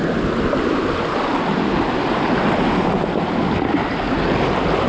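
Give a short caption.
Shallow, fast river rushing and splashing over rocks close to the microphone, where it pours over a line of stones laid as a diversion dam.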